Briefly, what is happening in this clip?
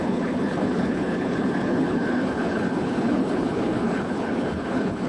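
Airbus A310 flight deck during the landing roll: a loud, steady roar of jet engines and rushing air.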